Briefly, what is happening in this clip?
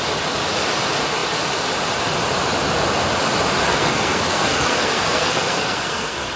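Pacific Ocean surf.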